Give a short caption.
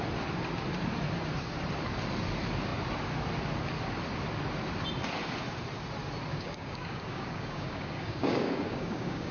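Steady street traffic noise from motorcycles and cars on the road.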